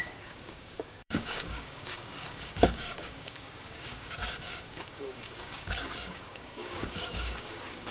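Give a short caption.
Cleaver on a thick wooden chopping block slicing sausage.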